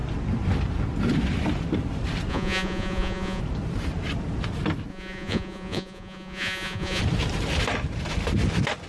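Folding high-back camp chair being put together: its fabric seat rustling as it is stretched over the frame, with several sharp clicks and knocks as the frame and seat are handled and things are set down on a folding table, over a steady low background rumble.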